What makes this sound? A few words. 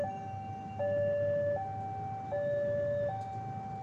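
level crossing signal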